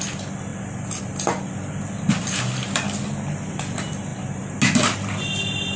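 A dog eating dry kibble from a stainless steel bowl: scattered crunches and clinks against the metal. About four and a half seconds in, a cup of kibble is tipped into the bowl with a louder clatter.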